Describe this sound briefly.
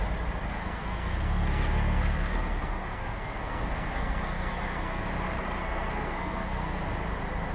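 City road traffic heard from a moving bicycle: car engines and tyre noise close by, with wind rumble on the microphone.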